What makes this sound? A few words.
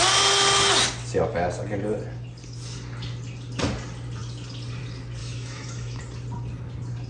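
cordless drill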